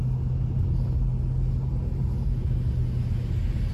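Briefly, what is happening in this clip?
Car engine and road noise heard from inside the cabin while driving.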